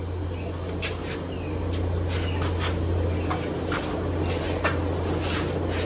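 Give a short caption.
Casablanca Delta II ceiling fan, fitted with four blades and a Samsung K55 motor on new bearings, running with a steady motor hum under a rush of moving air.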